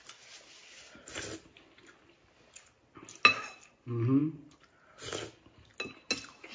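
Metal spoon clinking against a ceramic bowl of rice porridge as it is scooped up: a few separate short clinks a second or two apart. About halfway through there is a short hummed 'mm' from the eater, the loudest sound.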